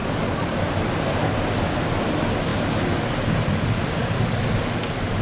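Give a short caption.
Walt Disney World monorail passing overhead on its concrete beam.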